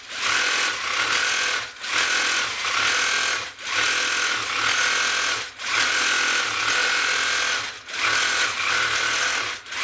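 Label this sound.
quilting machine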